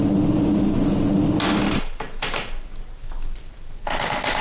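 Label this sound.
clicking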